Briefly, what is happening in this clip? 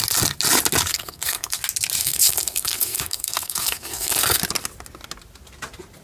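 The foil wrapper of a Pokémon Sun and Moon booster pack being torn open and crinkled by hand.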